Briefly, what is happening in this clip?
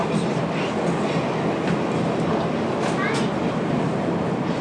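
Chicago L rapid transit train running on the elevated Loop tracks, its wheels clattering over rail joints and switches.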